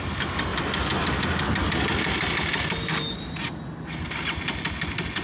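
Bajaj Pulsar 150's electric starter cranking its single-cylinder engine, a rapid even ticking for about three seconds, then after a short pause cranking again, without the engine catching: the fuel tank has run dry.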